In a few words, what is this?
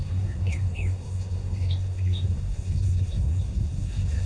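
bird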